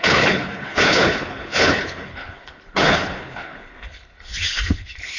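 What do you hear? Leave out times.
Rapid, irregular clattering and knocking, many sharp strokes in clusters, as soldiers move through a smoke-filled room.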